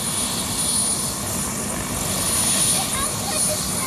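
Helicopter running on the ground with its rotor turning, a steady engine whine and blade chop, before liftoff.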